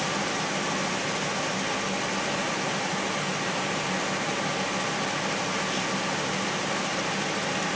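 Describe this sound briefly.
Steady room tone.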